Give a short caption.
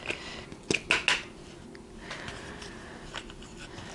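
Small plastic diamond-painting drill container and tray being handled.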